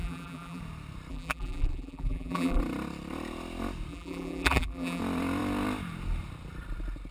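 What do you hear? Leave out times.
Dirt bike engine revving up and falling back over and over as it is ridden off-road, with a few sharp knocks and some clatter along the way.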